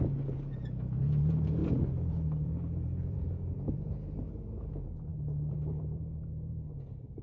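Nissan Xterra's 4.0-litre V6 pulling at low speed in four-wheel-drive low as the truck crawls up a rutted dirt climb, with scattered clicks and crunches of tyres over rocks. The engine swells twice, and the sound fades as the truck climbs away.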